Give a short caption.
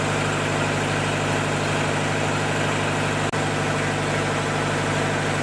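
Four-cylinder Lister diesel engine of a generator set running steadily at constant speed during its test run, running as expected.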